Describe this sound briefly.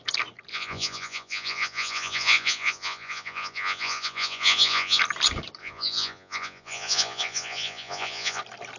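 Water trickling and splashing from a small stone waterfall fountain into a bird bath, heard through a Ring security camera's microphone.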